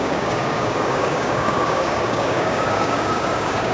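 Steady ambient noise of a large indoor shopping-mall atrium, an even wash of sound with a faint held tone.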